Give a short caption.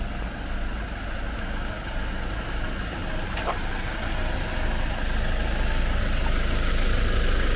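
Street traffic: a motor vehicle running.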